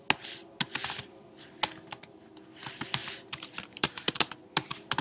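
Typing on a computer keyboard, a run of irregular keystroke clicks as a line of text is entered.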